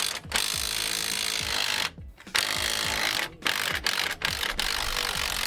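Power tool run in bursts at a car's front brake: one long run, a short pause about one and a half seconds in, then further runs with several brief breaks.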